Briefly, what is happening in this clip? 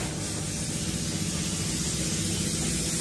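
Compressed air hissing steadily, as air is put into a flat front tire.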